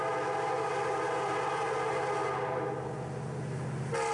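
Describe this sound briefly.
Air horn of a Norfolk Southern SD70M-2 diesel locomotive sounding three blasts for a grade crossing.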